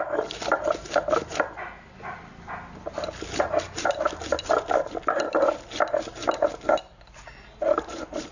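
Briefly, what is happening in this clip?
Stone roller grinding dry whole spices and chillies on a carved stone slab (shil-nora): fast, rough back-and-forth grinding strokes with stone knocking on stone.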